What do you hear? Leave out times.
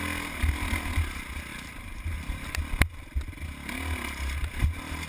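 Dirt bike engine revving up and down as the bike picks its way over rocky single track, with a rumbling, buffeting low end and a clatter of rocks and chassis knocks, several sharp knocks standing out.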